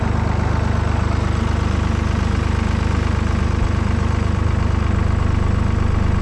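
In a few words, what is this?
tractor engine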